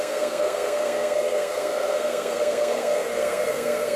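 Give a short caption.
Hand-held hair dryer running steadily, an even rush of air over a steady motor hum, drying a freshly washed, wet beard.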